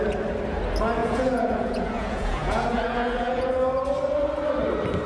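Basketball bouncing on a hardwood court during live play, a few sharp knocks, over steady voices in a large arena.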